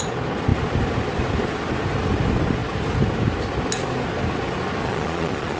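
Steady whirring hum of a fan running, with two light clinks near the start and about three and a half seconds in as a brush touches a glass bowl.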